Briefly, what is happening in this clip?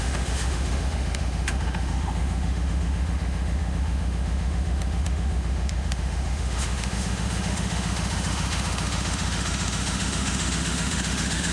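Volkswagen Karmann Ghia's air-cooled flat-four engine idling steadily.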